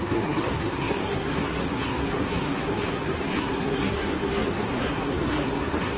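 Twisted handle paper bag making machine running at production speed: a steady mechanical din with a regular clatter.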